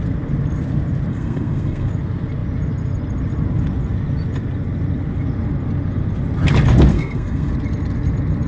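A car on the move heard from inside the cabin: a steady low rumble of engine and road noise, with one louder knock about six and a half seconds in.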